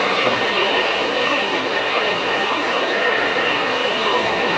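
Electric air blower running steadily, pumping air into an inflatable water-walking ball through its zippered opening, with a faint steady whine over the rush of air.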